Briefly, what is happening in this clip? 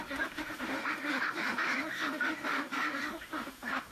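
A large flock of forty-day-old domestic ducks quacking continuously, many calls overlapping into a dense chorus with a few brief lulls.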